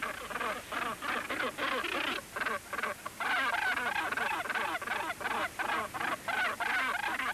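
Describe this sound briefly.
A colony of northern gannets calling: many birds giving harsh, grating, rapidly pulsed calls over one another, the clamour that goes with pairs greeting and fencing bills.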